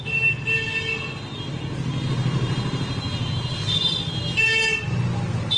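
Road traffic: a motor vehicle running with a steady low rumble, and several short horn toots.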